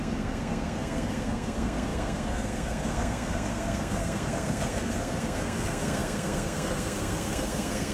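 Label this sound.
train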